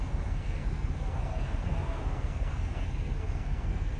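Steady low rumble of a cruise ship's engines and machinery, with faint voices of other people in the background.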